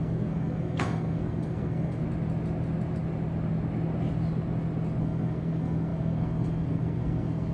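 Steady low machine hum of kitchen fans and appliances, with a single sharp click about half a second in.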